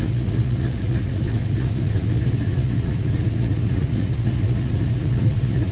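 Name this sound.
car engine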